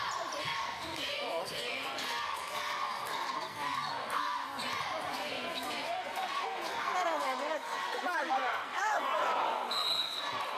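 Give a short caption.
Basketball game in a gym.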